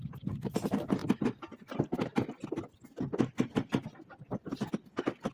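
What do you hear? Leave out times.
Flexible plastic electrical conduit being pulled and fed through a steel rebar mesh over wooden formwork, with quick, irregular clacks and knocks as the pipe and hands hit the bars and boards.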